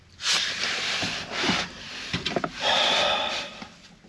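Two long, breathy exhales from a person waking up in a sleeping bag, with a few small clicks between them.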